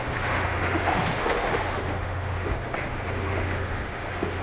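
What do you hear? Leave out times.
Waves washing and splashing against the rocks of a jetty, with a steady low wind rumble on the microphone.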